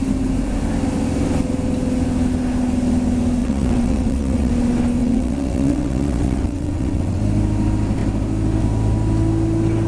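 Bus engine running under way, heard from inside the passenger cabin as a steady low drone with road rumble; its note steps up in pitch about five and a half seconds in and again near the end.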